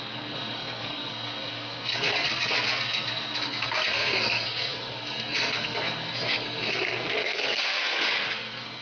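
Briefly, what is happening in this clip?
Wooden boards and signs being knocked over and dragged on pavement.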